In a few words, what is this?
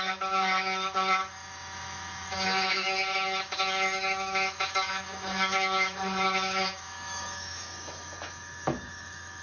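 rotary tool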